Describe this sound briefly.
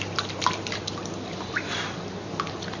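Water in a hydrographic dipping tank splashing and dripping in many small irregular splashes as a hand moves a freshly dipped part through the water and lifts it out, the stage where the printed film is applied and the part is cleared of the floating film.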